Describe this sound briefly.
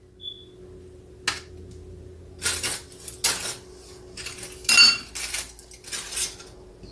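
Metal spoon clinking and scraping against small glass bowls: a run of separate, sharp clinks.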